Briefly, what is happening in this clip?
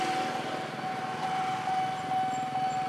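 Railway level-crossing warning alarm sounding one steady, unbroken tone, the signal that the barrier is down and a train is due. Motorcycle engines idle underneath.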